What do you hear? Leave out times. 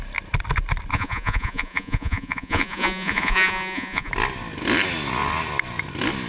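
Dirt bike engine revving on a rough trail, with knocks and clatter from the bumps.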